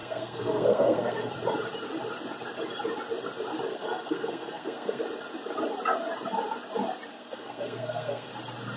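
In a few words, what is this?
table saw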